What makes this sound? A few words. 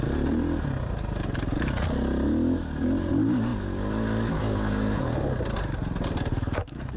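dirt bike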